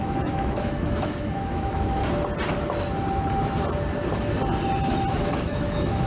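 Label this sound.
level crossing alarm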